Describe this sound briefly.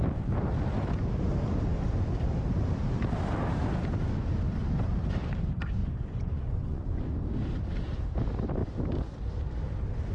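Wind rushing over the microphone of a skier going fast down a groomed run. Over it.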